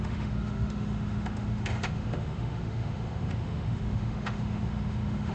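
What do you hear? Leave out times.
Steady low background hum, with a few faint light clicks of small plastic parts of a toy tank being handled.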